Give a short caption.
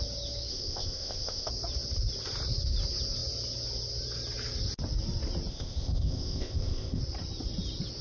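Hens clucking and calling in wavering, drawn-out phrases, over a steady high-pitched drone with short chirps in it. A few low knocks come now and then.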